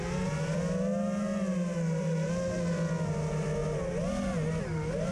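Four 2400KV brushless motors (T-motor F40 Pro II) spinning 5-inch Dalprop props on a 5-inch FPV quadcopter, heard from a GoPro mounted on the quad: a steady buzzing whine whose pitch rises and falls with throttle, dipping and climbing again about four seconds in.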